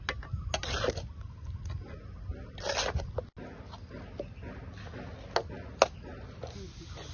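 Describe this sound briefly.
A metal ladle clinks and scrapes against a steel wok as a marinated pork leg is turned in its sauce. There are sharp knocks scattered throughout and a few longer scrapes.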